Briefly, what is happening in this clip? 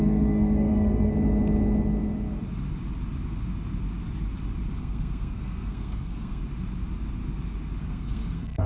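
Airbus A310-300 jet engines heard inside the cabin from a window seat: a steady drone with a strong low hum and a faint high whine.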